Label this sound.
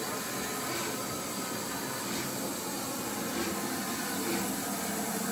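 steam locomotive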